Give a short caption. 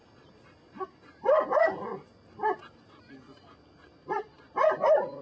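Belgian Malinois barking up at its handler while working at heel.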